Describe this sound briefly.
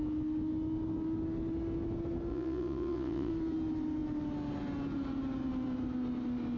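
1995 Honda CBR900RR's inline-four engine running hard at high revs.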